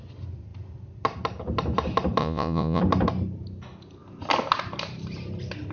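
Small plastic milk pouch shaken hard in the hands: a quick run of crinkling slaps, about six a second, for two seconds or so, then a short burst of plastic crinkling as it is handled again.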